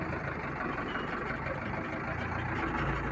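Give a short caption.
A JCB 4DX backhoe loader's diesel engine running, heard from inside the cab. After a sudden cut there is a steady high-pitched whine from a hose-fed pneumatic buffer grinding the rubber of a large inner tube around the puncture, preparing it for a patch.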